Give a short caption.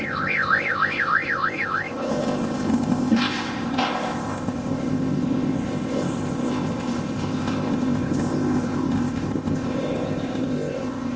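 Engines of a slow procession of quad bikes, side-by-side UTVs and motorcycles running as they pass one after another.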